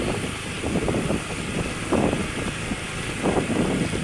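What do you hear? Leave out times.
Small motorcycle engine running under way.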